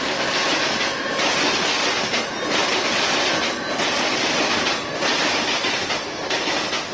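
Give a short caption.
Mumbai AC local electric multiple unit train sounding two horn blasts.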